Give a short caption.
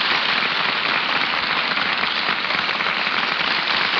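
Steady loud hiss with a fine crackle.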